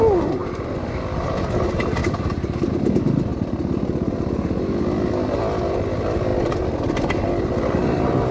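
Dirt bike engine being ridden, its revs rising and falling with the throttle, with a quick rev that drops away just after the start.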